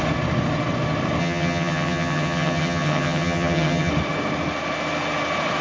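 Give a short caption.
Diesel engine of a 2002 Mack RD688S roll-off truck running steadily while the hydraulic tarp arm is worked.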